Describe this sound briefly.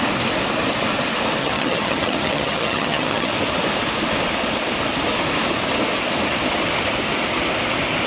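Swollen creek rushing over rocks in foaming rapids: a loud, steady rush of water.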